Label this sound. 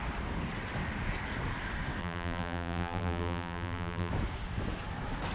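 wind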